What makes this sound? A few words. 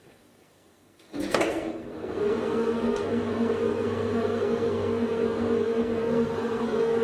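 elevator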